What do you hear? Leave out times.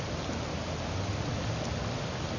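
Heavy rain pouring steadily, a dense even hiss.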